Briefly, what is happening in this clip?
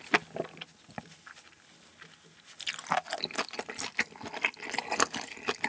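Close-miked wet slurping and chewing of spicy malatang: glass noodles and soup-soaked toppings sucked up and mashed with smacking and clicks.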